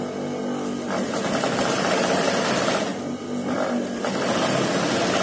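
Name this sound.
sewing machine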